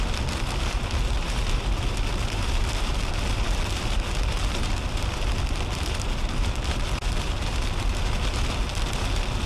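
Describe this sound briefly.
Steady rain hitting the windshield while a 2010 Toyota Camry drives at highway speed on a wet interstate, heard from inside the cabin: an even hiss of rain and tyre spray over a low road rumble.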